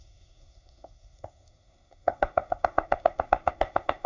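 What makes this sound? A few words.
knife chopping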